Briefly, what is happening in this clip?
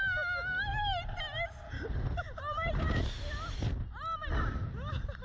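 Two slingshot-ride riders laughing and letting out long screams while the capsule flies and bounces, with wind rushing and buffeting the onboard microphone.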